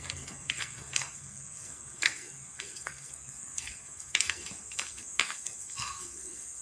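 Broom sweeping a floor: irregular short swishing strokes over a faint steady hiss.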